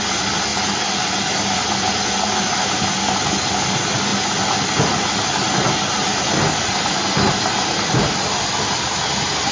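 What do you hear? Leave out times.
Hoover Dynamic Delicate 40 washing machine filling with water: a steady hiss of water running in, over a low steady hum.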